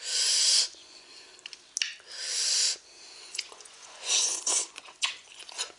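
Three loud, breathy puffs of air through pursed lips close to the microphone, each under a second and about two seconds apart, from a person chewing a mouthful of food, with faint mouth clicks between.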